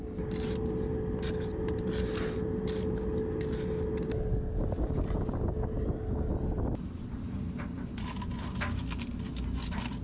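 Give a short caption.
Stiff cement mix being packed by hand around a sewer pipe: gritty scraping and crunching with scattered clicks over a steady hum.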